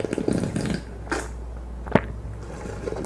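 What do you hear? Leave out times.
Close-miked eating straight from a hollowed half watermelon of watermelon punch.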